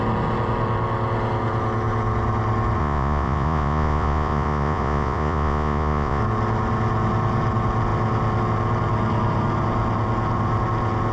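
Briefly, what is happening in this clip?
Paramotor trike's engine and propeller running steadily in flight: a loud, even drone with only slight shifts in pitch.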